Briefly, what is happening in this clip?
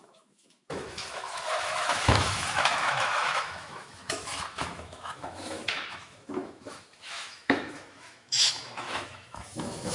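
Irregular metal knocks and scrapes of tool work on a brake caliper.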